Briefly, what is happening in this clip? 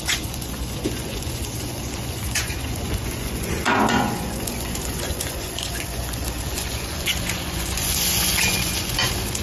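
Eggs cracked onto a hot buttered steel flat-top griddle and frying, with a quiet sizzle underneath.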